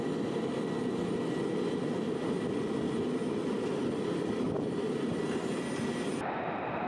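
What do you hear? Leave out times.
Military jet engines running on a flightline.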